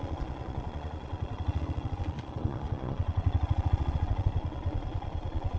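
Motor vehicle engine running steadily while driving along a road, with a fast, even low pulsing.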